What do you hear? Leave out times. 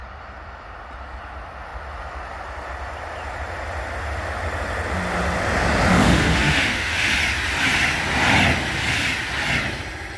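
A train approaching and passing on the track.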